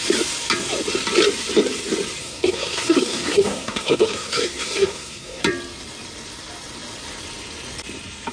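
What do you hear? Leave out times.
A metal spatula scraping and knocking against an aluminium pot in quick, irregular strokes while chicken and spice paste sizzle in the oil, being fried down with stirring.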